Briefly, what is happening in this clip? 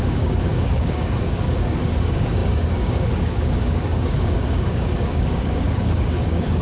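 Low, steady rumble of idling car traffic.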